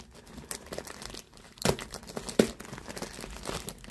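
Clear plastic bag crinkling as a skein of yarn is handled in it, a run of irregular crackles with two louder ones near the middle.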